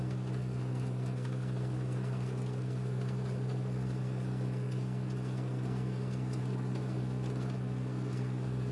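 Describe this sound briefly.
Engine of an ASV compact track loader running steadily at working speed while driving a hydraulic power rake through loose soil, a constant low hum with a rough haze on top.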